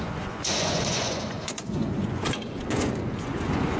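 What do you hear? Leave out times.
Stunt scooter riding on concrete ramps: the wheels rumble in rolling stretches, broken by many sharp clacks and thuds of landings and of the deck and bars hitting the concrete.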